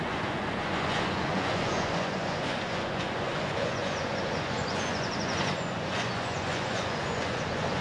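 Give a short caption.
British Rail Class 37 diesel locomotive with its English Electric V12 engine, hauling a freight train past at close range.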